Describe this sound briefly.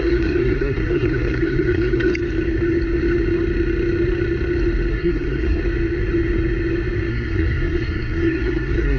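Motorcycle engine running steadily at a low cruising speed, heard from the rider's seat.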